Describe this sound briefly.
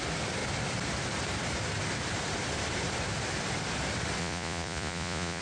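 Steady rushing of running water, an even hiss with no single event standing out.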